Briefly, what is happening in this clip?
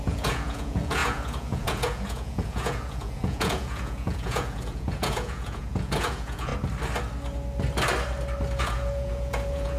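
Heavy piling machinery working: a diesel engine drones steadily under repeated, irregular metallic knocks and clanks.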